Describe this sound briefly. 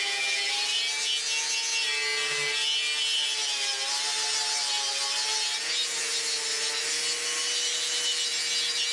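Electric angle grinder with a wire wheel brush scouring paint and rust off a 1953 Ford F100 truck's grille to prep it for primer. The motor's whine sags and recovers as the brush is pressed into the metal, over a constant scratching hiss.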